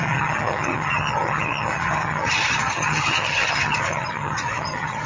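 Steady hiss of road traffic from the bridge, with two short, high chirps about half a second in.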